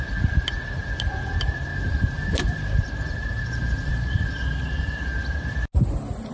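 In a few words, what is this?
golf club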